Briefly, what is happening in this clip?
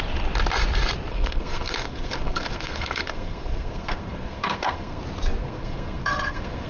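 Plastic food packet crinkling and rustling in a series of irregular crackles as it is torn open and handled.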